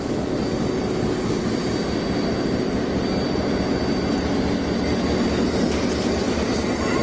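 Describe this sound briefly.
Western Pacific 918-D, an EMD F7 diesel locomotive, rolling slowly past close by with a steady engine rumble and clicking over rail joints.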